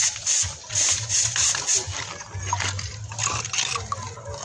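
A steel trowel scraping and tapping on mortar and stone in quick repeated strokes, about three a second, thinning out after about two seconds. A low steady hum runs underneath.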